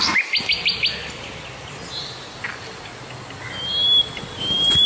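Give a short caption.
Several birds chirping, with rapid trills of repeated notes and a few short whistled notes, over a soft background hiss.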